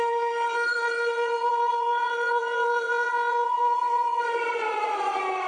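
Siren sound from the model truck's Beier USM2 sound module: one steady held tone that, about four and a half seconds in, starts to wind down in pitch.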